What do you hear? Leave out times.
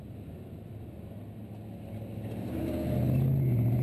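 An older lifted pickup truck passing close by.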